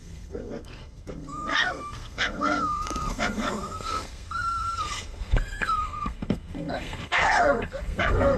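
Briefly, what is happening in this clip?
Three-week-old puppies whimpering: a run of about five high, wavering whines.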